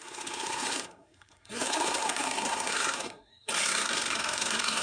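A power tool buzzing in three runs with two short pauses between.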